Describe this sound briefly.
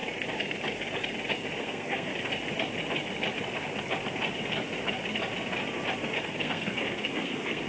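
South Maitland Railways 10 class 2-8-2 tank steam locomotive working a coal train, its steady exhaust and the rumble of the wagons growing gradually louder.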